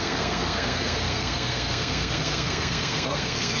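A steady low rumble of machinery, with short bits of voices about three seconds in and at the very end.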